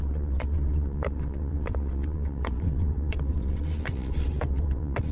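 Silicone pop-it fidget toy being pressed bubble by bubble, about ten sharp pops at roughly two-thirds of a second apart, over a loud, steady low rumble of a car.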